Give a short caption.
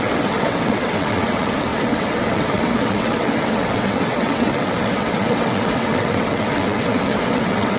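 Floodwater pouring over a concrete weir, a steady unbroken rush of churning water.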